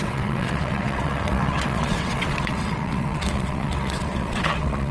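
A person chewing a banh mi sandwich and biting into it near the end, with faint crackles of the paper wrapper, over a steady low hum in the car cabin.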